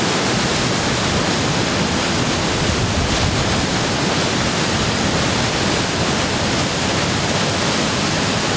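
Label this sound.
rushing water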